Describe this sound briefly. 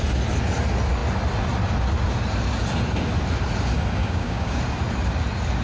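Covered hopper cars of a long freight train rolling past, a steady low rumble of steel wheels on the rails.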